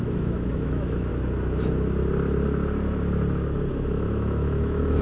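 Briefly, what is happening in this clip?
Motorcycle engine running at a steady cruise on the road.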